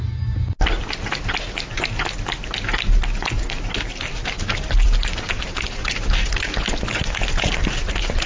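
Cats licking treat paste off a pane of glass: rapid wet licking clicks and smacks, several a second, starting suddenly about a second in.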